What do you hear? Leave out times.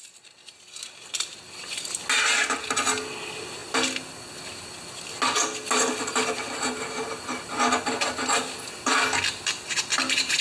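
A shop rag rubbing and rustling in nitrile-gloved hands.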